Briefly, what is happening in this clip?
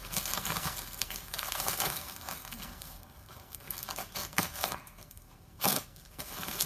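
Brown kraft wrapping paper being torn and crumpled by hand as a parcel is unwrapped.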